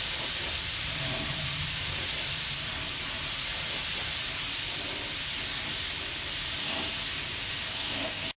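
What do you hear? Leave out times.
Air spray gun hissing as it sprays the first coat of paint, the hiss starting and stopping with short trigger pulls over a steady motor hum.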